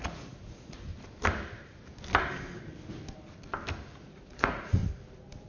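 Bench scraper cutting through a stiff almond-studded dough, its edge knocking against a granite worktop at each cut: a series of separate short taps, about seven, spaced unevenly.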